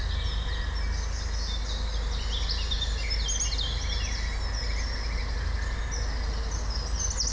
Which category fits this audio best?
Soundscapes > Nature